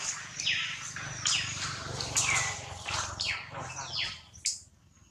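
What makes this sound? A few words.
animal calls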